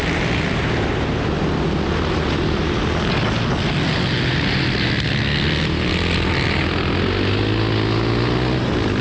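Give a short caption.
Racing quad (ATV) engine heard from onboard, running at high revs the whole time and rising and falling in pitch as the throttle opens and closes through the corners.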